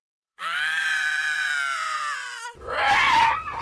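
A loud scream held for about two seconds, its pitch sagging slightly and wavering as it ends, followed by a shorter, harsher shriek.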